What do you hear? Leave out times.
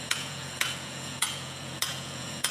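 Metal parts of a tractor front-axle final-drive housing clinking and knocking together as they are handled and separated, heard as sharp metallic taps.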